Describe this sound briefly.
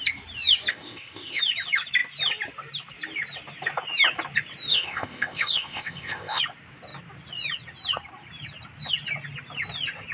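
A flock of young white chickens peeping without a break: many short, high, falling peeps overlapping one another.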